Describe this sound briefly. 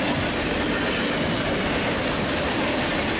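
Freight cars (tank cars, coil cars and covered hoppers) rolling past close by at steady speed: a continuous loud rumble and clatter of steel wheels on rail. A faint high squeal from the wheels runs through it.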